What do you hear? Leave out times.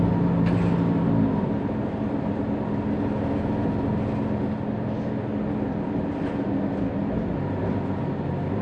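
Mercedes-Benz Citaro G articulated city bus heard from on board while driving.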